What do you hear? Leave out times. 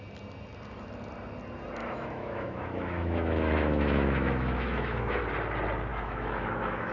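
Vought F4U Corsair's 18-cylinder radial engine on a low, fast pass, rising to its loudest mid-way and dropping in pitch as the fighter goes by.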